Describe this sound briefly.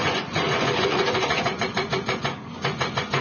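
Hyundai excavator's hydraulic rock breaker hammering over the steady running of the excavator's diesel engine.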